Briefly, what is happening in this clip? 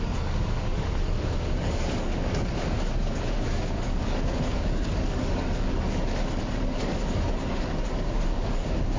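Steady, loud engine hum and road and wind noise heard from inside a vehicle driving at road speed.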